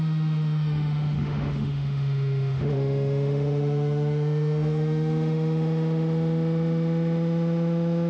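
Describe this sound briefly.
2007 Suzuki GSX-R 750's inline-four engine running through a Yoshimura R55 slip-on exhaust, heard close at the muffler.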